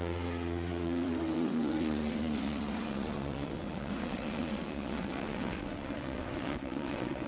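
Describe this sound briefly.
Twin Allison T56 turboprop engines and propellers of a C-2 Greyhound coming in to land: a loud, steady propeller drone.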